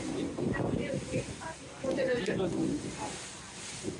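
Indistinct chatter of people on a moving tour boat, heard over a steady hiss of wind and rushing water.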